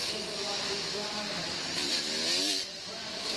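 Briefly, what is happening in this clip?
125 cc motocross bike's engine revving hard on the throttle, its pitch rising and falling several times through corners and shifts, heard from an onboard camera with wind rush over it.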